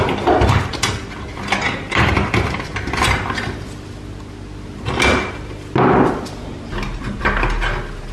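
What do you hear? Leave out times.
Pressed-steel toy bulldozer body, plastic track wheels and rubber tracks knocking, clinking and scraping on a wooden bench as the rusty toy is taken apart by hand. The sounds come in irregular bursts, some sharp knocks among them, with quieter handling between.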